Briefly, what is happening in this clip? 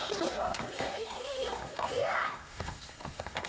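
Vegetable and gopchang stir-fry sizzling in a wok while a spatula tosses it, with many sharp clanks and scrapes of the spatula against the pan.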